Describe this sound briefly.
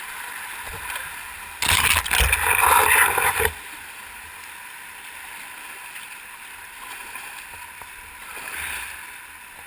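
Rushing whitewater of small river rapids streaming around a canoe, a steady rush.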